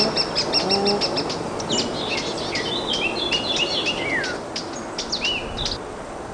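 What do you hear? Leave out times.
Songbirds singing in short, repeated chirping phrases over a steady low outdoor background.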